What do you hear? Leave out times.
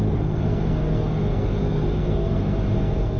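Cessna 172R's four-cylinder Lycoming engine and propeller running steadily on final approach, heard from the cockpit. The engine note shifts a few times.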